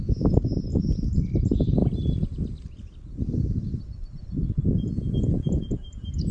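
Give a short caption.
Songbirds chirping and calling in short repeated phrases, in several spells.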